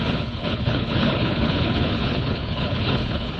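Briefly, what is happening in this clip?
Motorcycle engine running under way at low road speed.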